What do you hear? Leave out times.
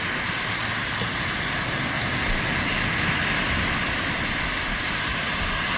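Sea surf: small waves breaking and washing up the beach, with wind buffeting the microphone.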